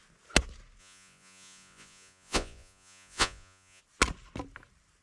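Wood being chopped: four sharp blows at uneven gaps of about one to two seconds, the last followed by a couple of lighter knocks.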